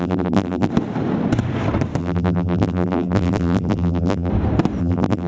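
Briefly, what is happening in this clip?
Aerial fireworks in a professional display.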